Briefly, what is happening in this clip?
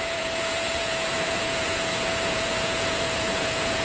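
RC model airplane's motor and propeller at high throttle, heard close up from a camera on the fuselage through heavy wind rush, over a take-off run, climb and turns.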